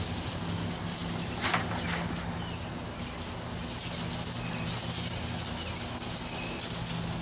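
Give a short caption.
Hand-pump garden sprayer misting a water-and-crystal mixture onto concrete.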